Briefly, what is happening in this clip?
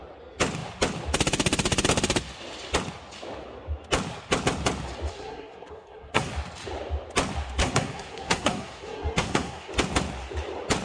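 Gunfire.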